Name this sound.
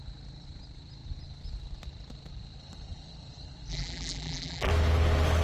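ambient noise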